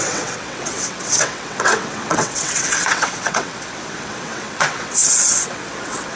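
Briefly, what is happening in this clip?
Paper handling on a tabletop: short rubbing and scraping as a printed card sheet is slid and moved, with a few light clicks and taps from a steel ruler and hobby knife being picked up and set down.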